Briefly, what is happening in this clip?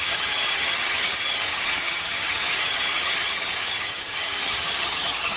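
Dremel rotary tool running at high speed, a steady high whine, as its bit grinds a slight taper onto the ends of short 4 mm carbon-fibre tubes.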